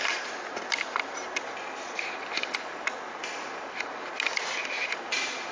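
Kitten claws and paws clicking and scuffing on a laminate floor as kittens scamper about, in scattered light taps with a few brief scrapes.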